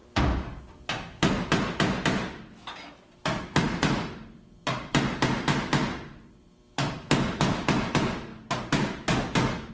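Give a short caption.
Plug welding on a sheet-metal floor-pan patch.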